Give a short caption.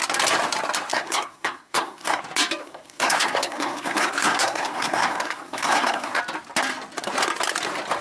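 Glass bottles and cans clattering and rattling together as they are put into a bag, a dense run of clinks and knocks with a few brief pauses.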